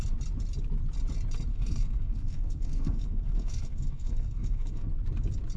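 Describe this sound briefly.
1996 Ford F-150 pickup heard from inside the cab while driving slowly over a snow-covered trail: a steady low engine and road rumble, with frequent light clicks and rattles over it.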